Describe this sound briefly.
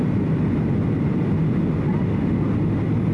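Steady cabin noise of a jet airliner in flight, heard inside the cabin by the wing: an even, deep rush of engines and airflow, with a faint high steady tone over it.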